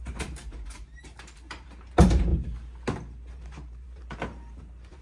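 A series of knocks and clicks with one heavy thump just under two seconds in, over a steady low hum.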